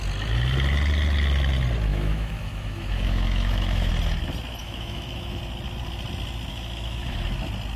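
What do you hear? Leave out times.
Heavy diesel engine of dump-truck and excavator machinery running hard.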